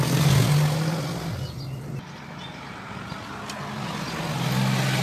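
Engine of a passing motor vehicle with a steady low hum, loudest about half a second in, easing off, then building again near the end before cutting off abruptly.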